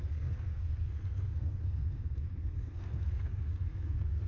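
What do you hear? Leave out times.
Wind rumbling steadily on an action camera's microphone while riding a mountain bike over a gravel dirt road, with a faint hiss of tyre and trail noise and occasional light ticks.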